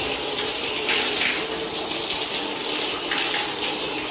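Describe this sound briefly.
Water from a frozen fire-sprinkler pipe that has burst, pouring steadily down through the ceiling and splashing onto the wet floor and mats.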